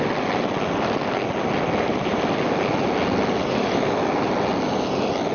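Rescue helicopter running close by: a loud, steady rotor and engine noise.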